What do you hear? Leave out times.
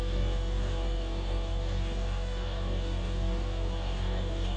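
Septic pumper truck running steadily, a constant drone as its vacuum pump draws sewage out of the septic tank through a suction hose.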